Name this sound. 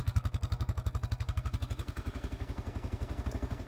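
motorcycle engine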